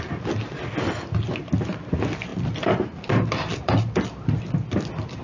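Hands patting and turning an oiled ball of yeast dough in a glass bowl: irregular soft, wet slaps and squelches, a few a second, with two louder slaps about two and a half seconds in.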